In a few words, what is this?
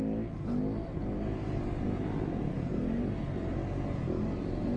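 motorcycle engine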